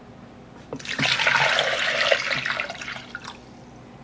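Water poured from a plastic container into a crock pot onto frozen chicken pieces, splashing. It starts about a second in, runs for about two and a half seconds and tapers off.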